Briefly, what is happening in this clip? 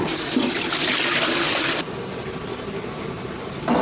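A long gas lighter clicking and a cast-iron ring burner lighting with a hissing rush.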